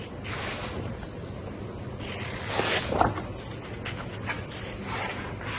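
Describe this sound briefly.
Large wallpaper sample pages being turned in a sample book: three swishes of paper.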